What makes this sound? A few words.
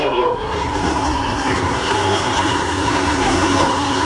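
freight train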